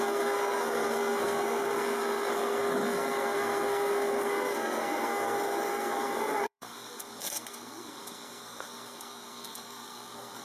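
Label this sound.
pond pump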